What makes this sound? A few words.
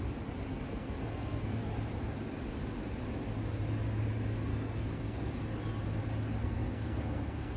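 mechanical hum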